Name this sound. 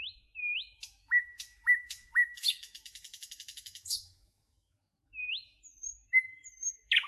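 bird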